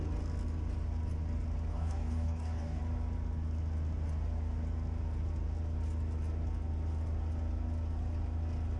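Kubota utility vehicle on snow tracks, its engine running with a steady low drone, heard from inside the enclosed cab.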